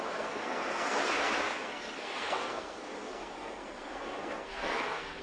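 Ocean waves surging and washing, swelling and fading in several surges, the loudest under one and a half seconds in.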